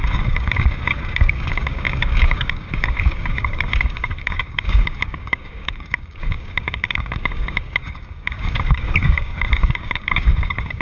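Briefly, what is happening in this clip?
Mountain bike descending a rough dirt trail at speed, recorded on the bike: wind rushing over the microphone, with continual rattles and knocks from the bike and tyres over bumpy ground.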